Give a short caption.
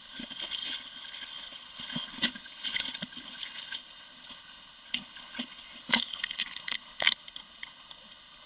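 Muffled sea water sloshing and lapping around a waterproof camera held at the surface and dipped under. A few sharp knocks come through.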